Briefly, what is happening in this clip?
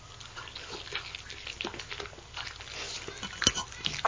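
West Highland terrier chewing grilled lamb, a run of wet clicks and smacks of its mouth picked up close by a microphone beside the plate.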